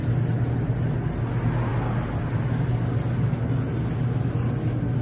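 Oil undercoating spray gun hissing steadily as it sprays the underside of the frame, over a steady low hum.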